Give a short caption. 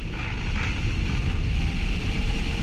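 Rushing airflow buffeting the microphone of a camera mounted on an aircraft in flight. It makes a loud, steady wind rumble with a hiss above it, swelling and easing slightly, and a faint whine that comes and goes.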